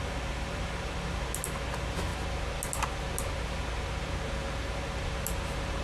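A few clicks of a computer mouse, first two quick double clicks and then single clicks, over a low steady hum.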